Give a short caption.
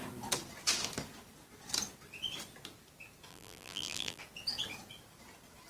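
Small finch pecking at berries on a windowsill: irregular soft clicks of its bill, with short high chirps of small birds scattered throughout.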